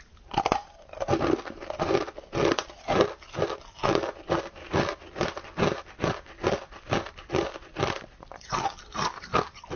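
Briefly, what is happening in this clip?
Shaved ice coated with matcha milk powder crunching as it is bitten and chewed close to a clip-on microphone, in a quick, continuous run of crisp crunches.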